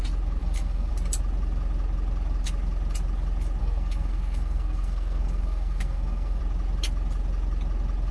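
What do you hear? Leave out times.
Truck engine idling steadily, heard from inside the cab, with a few scattered light clicks over it.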